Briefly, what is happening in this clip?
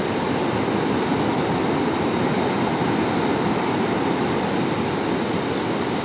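Steady roar of breaking sea surf, an even rushing noise with no single waves standing out.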